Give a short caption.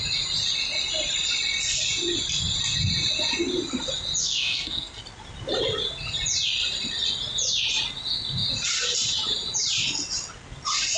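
Birds chirping in the background.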